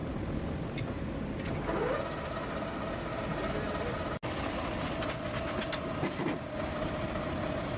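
Metal lathe running with its four-jaw chuck spinning a solid iron bar: a steady machine hum whose whine rises about two seconds in, then holds steady. Light metallic clicks are heard here and there.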